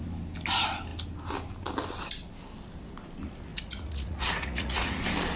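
A person eating broth-soaked rice from a bowl held to the mouth, shoveling it in with chopsticks: short bursts of slurping and chewing, a cluster in the first two seconds and another near the end, with a short lull between.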